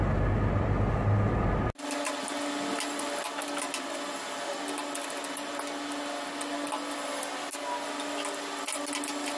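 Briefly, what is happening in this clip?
Light clicks and taps of wires and crimped metal terminal lugs being handled and fitted onto a power supply's screw terminal block, over a faint steady hum.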